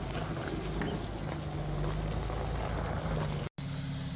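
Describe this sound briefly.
Off-road 4x4 engines running at low revs while crawling over rocks, with tyres crunching and scraping on the stones.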